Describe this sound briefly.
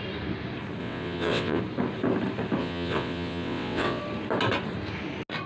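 A metal spatula stirring and scraping fried onions against an aluminium pan over a steady sizzle of frying.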